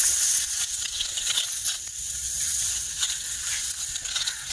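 Dry, ripe wheat stalks being cut and gathered by hand: a steady crisp rustling hiss dotted with many small crackles.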